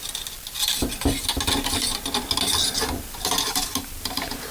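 Cleaning rod pushing a patch down the magazine tube of a Henry H001 .22 lever-action rifle: faint scraping and small clicks in a few short bursts.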